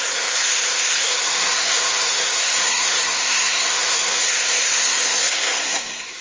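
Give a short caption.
Steelcheng 950 W corded impact drill in hammer mode, boring into a masonry wall with a long 10-inch masonry bit and running steadily under load.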